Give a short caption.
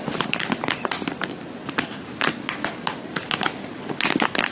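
Soft plastic pack of make-up removal wipes being crinkled and squeezed by hand.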